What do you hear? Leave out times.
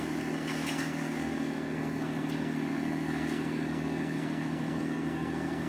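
Ship's diesel engine running steadily: a drone made of several steady tones.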